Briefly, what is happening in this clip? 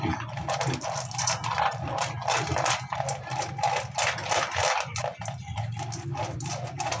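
Dog eating dry kibble from a stainless steel bowl: quick, irregular crunching of the pellets and clinks of food against the bowl, over a steady low hum.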